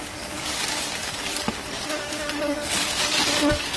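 An insect buzzing in a steady low hum, over the rustle of leafy branches being pulled and handled, with a sharp snap at the start and another near the end.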